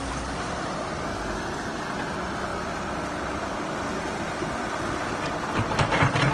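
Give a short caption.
Caterpillar E120B hydraulic excavator running, its diesel engine steady with a hydraulic whine that shifts slowly in pitch as the boom and bucket move.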